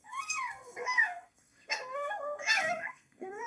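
Puppies wrestling in play, giving high, wavering whining yelps in three bouts of about a second each.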